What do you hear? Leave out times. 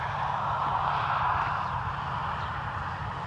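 Distant road traffic: a steady low rumble.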